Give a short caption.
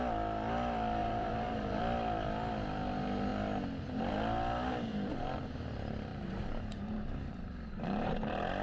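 Racing quad engine revving hard, its pitch climbing and falling again and again as the throttle is opened and shut through the track.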